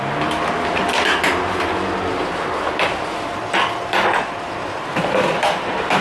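Light, scattered clicks and knocks of a pet carrier's wire lid and plastic base being handled and closed, over a steady room hiss.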